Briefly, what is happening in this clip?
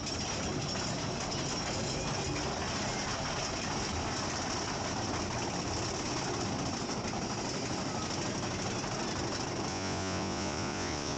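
Big Thunder Mountain Railroad mine-train roller coaster running along its track: a steady, noisy rush of the moving train and the air over the open car.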